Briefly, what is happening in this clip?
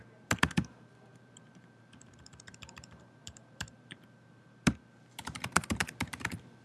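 Typing on a small laptop keyboard: runs of rapid key clicks in several bursts, separated by pauses and a few single keystrokes.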